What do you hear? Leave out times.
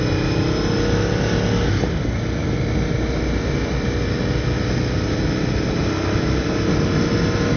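Royal Enfield Continental GT 650's parallel-twin engine accelerating.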